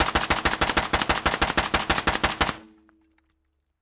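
A rifle firing one long rapid burst, about nine evenly spaced shots a second for nearly three seconds, then cutting off.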